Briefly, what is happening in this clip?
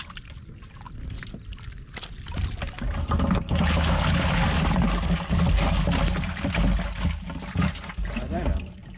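Water splashing and trickling as a woven bamboo fish trap is handled in shallow paddy-channel water and its catch tipped into a plastic jerrycan, with many short knocks and rustles from the trap.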